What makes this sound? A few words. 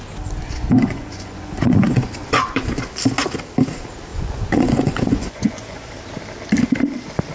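knocks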